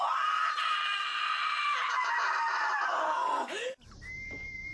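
A boy's long scream, held at one pitch for more than three seconds and sagging in pitch before it breaks off suddenly: the rage outburst of the 'Keyboard Crasher'. A thin steady high tone follows near the end.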